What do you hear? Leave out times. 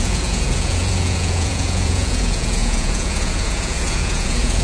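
A heavy engine running steadily, with a deep, even rumble.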